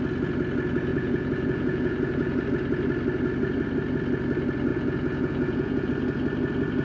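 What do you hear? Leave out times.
Tow vehicle's engine idling steadily, with no revving, while it sits backed up to the caravan's hitch.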